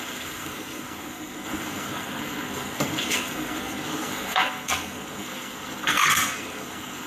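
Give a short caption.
Water poured into a pan of hot frying masala hisses and sizzles at once.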